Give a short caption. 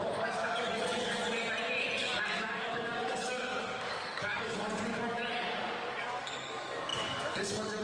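A basketball being dribbled on a hardwood gym court during a game, its bounces mixed with constant overlapping voices of players and spectators, echoing in a large hall.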